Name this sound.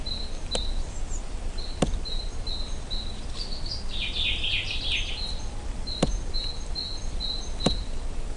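songbird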